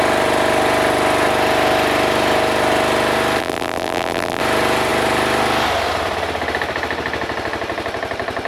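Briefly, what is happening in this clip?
Briggs & Stratton Intek 16 hp single-cylinder overhead-valve engine on a freshly fitted carburetor, running steadily at full throttle.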